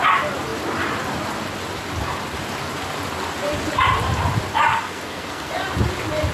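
Steady rain falling on rooftops and the ground, with a dog barking a few times, once near the start and twice about three and a half to four and a half seconds in.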